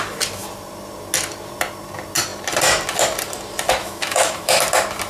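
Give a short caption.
Small screwdriver fastening the screws of a laptop's metal hard-drive tray.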